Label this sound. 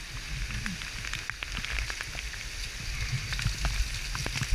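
waterfall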